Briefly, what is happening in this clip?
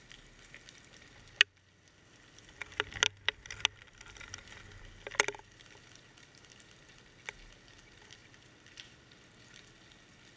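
Underwater sound through a GoPro's waterproof housing on a fishing line: a steady fine crackling hiss with a faint low hum.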